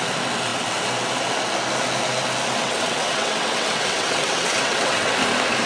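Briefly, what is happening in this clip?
Wrenn OO-gauge Princess Coronation model locomotive and its coaches running round the track, giving a steady electric motor hum and wheel rumble, with occasional clicks as the wheels cross rail joints.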